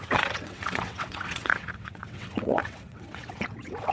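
Footsteps through wet grass and undergrowth at the edge of shallow muddy water: irregular rustling, swishing and squelching, several strokes a second.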